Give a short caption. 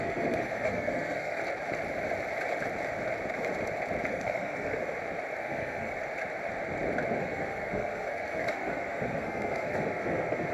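Wind rushing over a helmet-mounted camera's microphone while riding a road bike at speed: a steady rushing hiss with uneven low buffeting.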